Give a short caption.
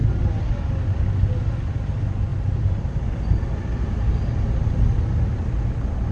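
Car driving on a city street: a low, steady rumble of engine and road noise.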